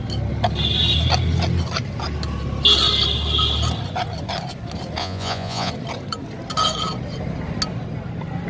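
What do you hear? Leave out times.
Metal spoon stirring and scraping mashed green banana in a stone mortar, with many short irregular clicks and knocks as it strikes the bowl.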